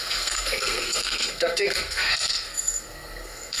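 Small gear items and plastic packets rustling and clinking as they are handled and pulled from a backpack pocket: a busy run of light clicks and rustles, a quieter spell, then one sharp click near the end.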